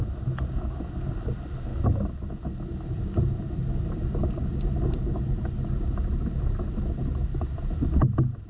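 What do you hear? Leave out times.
Steady rain falling, with scattered sharp taps of drops striking the camera over a low rumble.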